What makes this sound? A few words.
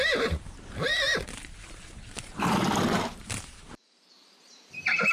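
chicken, horse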